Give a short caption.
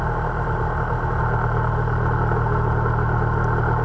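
Ski-Doo Mach Z's Rotax 1000 SDI two-stroke twin idling steadily, picked up by a camera clamped to the sled.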